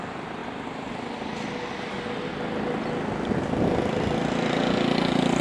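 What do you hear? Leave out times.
Airbus A330-900neo airliner with Rolls-Royce Trent 7000 jet engines landing: a steady rush of engine and airflow at touchdown.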